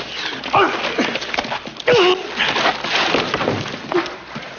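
Fistfight scuffle: a rapid run of blows, thuds and knocks mixed with men's grunts and shouts, easing off near the end.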